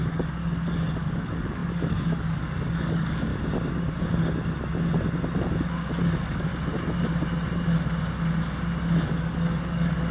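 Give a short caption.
Tractor engine running steadily while driving across a field.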